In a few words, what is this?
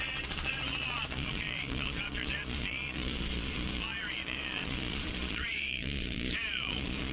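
engine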